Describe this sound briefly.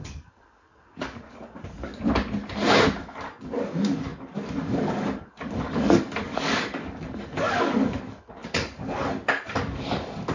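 Suitcases being handled and moved by hand: irregular rustling, scraping and knocking with short pauses.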